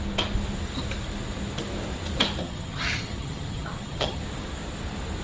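Steady low hum of room background noise with a few sharp clicks and light taps scattered through it, and a short scraping hiss about two and a half seconds in.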